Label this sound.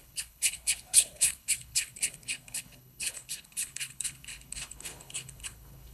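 battery cap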